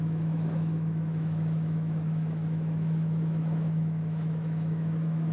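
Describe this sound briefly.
Honda BF90 VTEC four-stroke outboard running steadily at cruising speed, a constant engine drone, with water rushing past the hull and wind noise.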